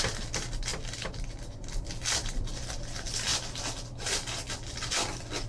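A foil-lined trading-card pack being torn open by hand, the wrapper crinkling in irregular bursts. The loudest crinkle comes near the end.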